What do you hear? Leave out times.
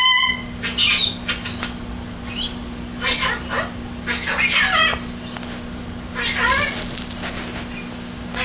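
Laughing kookaburra calling.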